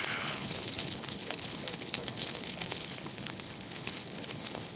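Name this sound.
fire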